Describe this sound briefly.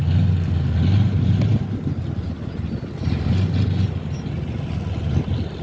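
GM pickup truck engine heard from inside the cab while driving, its pitch rising and falling as it is throttled up and eased off several times.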